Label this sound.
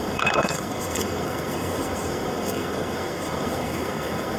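knife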